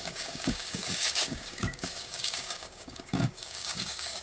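Green tissue paper crinkling and tearing as it is pulled apart and unwrapped by hand, with a louder dull thump about three and a half seconds in.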